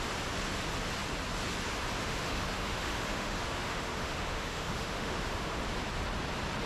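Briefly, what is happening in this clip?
Ocean surf washing steadily against jetty rocks, with wind buffeting the microphone.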